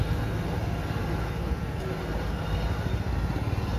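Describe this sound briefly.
Kubota DC-93 combine harvester's diesel engine running steadily as the machine travels along on its rubber tracks.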